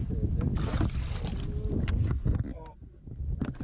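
Wind rumbling on the microphone with faint voices, then near the end a loud splash as a hooked northern pike thrashes at the water's surface beside the boat.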